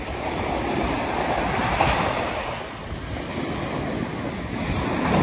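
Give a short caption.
Small surf breaking on a sandy beach and washing up the shore.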